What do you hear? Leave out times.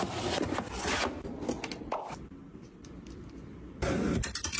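Clothes and plastic closet fittings being handled: rustling and scraping as garments go into a plastic drawer divider. It turns quieter with a few clicks.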